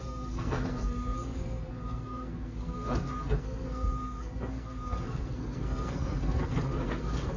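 Excavator's travel/backup alarm beeping steadily, about one beep a second, over the diesel engine running, heard from inside the cab.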